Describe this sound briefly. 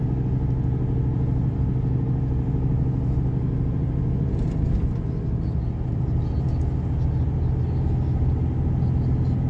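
Heavy truck's diesel engine running at a steady drone, heard from inside the cab, over low road rumble.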